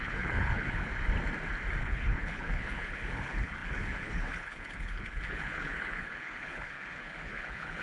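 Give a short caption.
Sea waves washing and breaking over a rocky shoreline.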